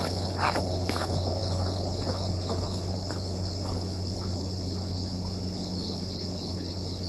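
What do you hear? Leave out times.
Steady high-pitched drone of insects (crickets) in grassy vegetation over a low steady hum.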